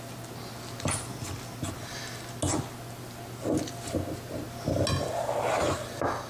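A spoon stirring buttermilk into flour for biscuit dough in a mixing bowl, knocking against the bowl about five times, with scraping and squishing of the dough in between, longest just after the fourth knock.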